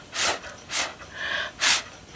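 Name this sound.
blowing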